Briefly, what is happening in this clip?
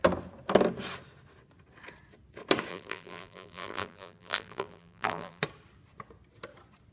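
Kitchen knife drawn again and again through a pull-through knife sharpener: a quick, irregular series of rasping scrapes of the blade on the sharpening wheels.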